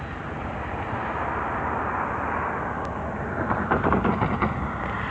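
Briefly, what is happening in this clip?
CSX freight train of covered phosphate hopper cars rolling along the track: a steady low rumble of steel wheels on rail.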